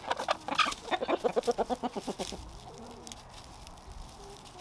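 Buff Orpington chickens clucking. A fast run of loud clucks, about seven a second, fills the first two and a half seconds, followed by quieter, low murmuring calls.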